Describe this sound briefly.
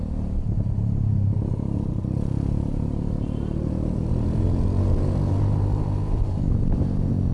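Small motorcycle's engine running steadily as it is ridden along at low speed.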